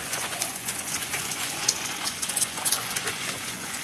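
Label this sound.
footsteps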